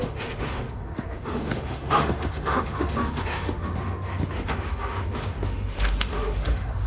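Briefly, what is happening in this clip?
A Shepadoodle panting close by.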